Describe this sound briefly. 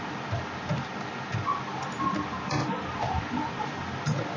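Computer keyboard keys being typed: a scattered run of light keystroke clicks.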